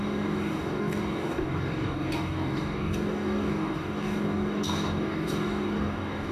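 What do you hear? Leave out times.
A metal spoon clinks against a glass bowl: scattered light taps.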